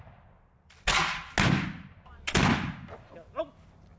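Three flintlock musket shots: the first about a second in, the next half a second later, the last about a second after that. Each ends in a trailing echo.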